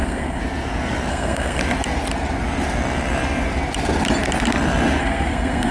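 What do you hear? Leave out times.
DM62 diesel locomotive's 14D40 two-stroke V12 engine running as it approaches, its wavering drone growing steadily louder.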